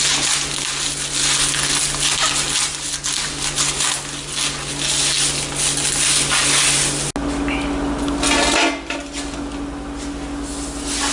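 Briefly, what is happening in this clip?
Lemongrass stalks rustling and scraping on a plastic cutting board as dead leaves are cleaned off them by hand, in many short irregular strokes.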